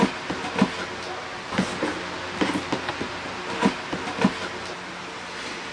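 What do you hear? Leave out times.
Large cardboard box being handled and cut open with scissors.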